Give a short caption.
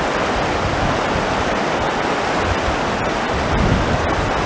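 Fast-flowing river rushing over its stony bed in a steady rush.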